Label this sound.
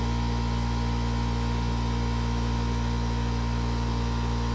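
motor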